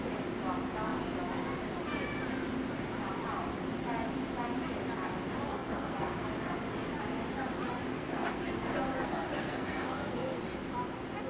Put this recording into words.
In the station platform, Zoom H2n MS+XY